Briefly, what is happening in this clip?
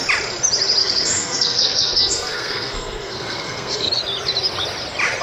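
Several songbirds singing together in a dawn chorus: many high, quick trills and twittering phrases overlapping throughout, over the steady hiss of river water.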